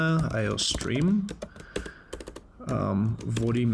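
Computer keyboard typing: quick, uneven key clicks as a line of code is entered.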